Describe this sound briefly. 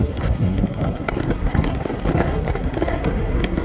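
Wind buffeting a GoPro microphone as a Lapierre downhill mountain bike rolls fast over dirt and leaf litter, with tyre noise and frequent sharp clicks and rattles from the bike over bumps.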